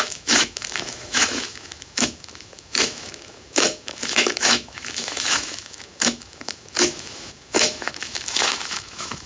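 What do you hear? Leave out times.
Hands squishing and stretching a thick slime mixed with small foam beads, making irregular sharp pops, clicks and sticky crackles as it is pulled and torn.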